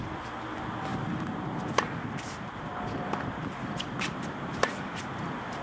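Tennis rally on a hard court: three sharp pops of the ball off the rackets about two to three seconds apart, with fainter ticks of bounces and shoe scuffs between them.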